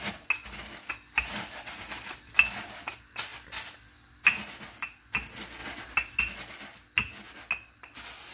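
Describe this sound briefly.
A wooden rolling pin pressed and rolled over digestive biscuits in a plastic bag on a countertop, crushing them into crumbs. It makes a series of sharp, irregular knocks and crackles.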